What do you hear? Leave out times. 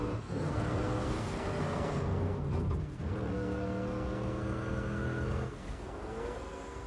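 The Batmobile's engine is running hard at high revs in a high-speed chase.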